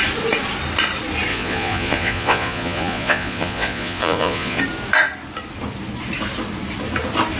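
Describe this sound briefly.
Marinated chicken in a wet green masala being scraped with a wooden spatula from a steel bowl into hot oil and fried onions in a steel pot: a steady sizzle of frying with many short scraping clicks and knocks of the spatula on steel.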